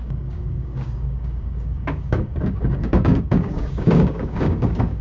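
Irregular knocks and clatter from working on a golf cart's body, plastic panels and tools being handled, over a steady low hum. The knocks are sparse at first and come thicker and louder from about two seconds in.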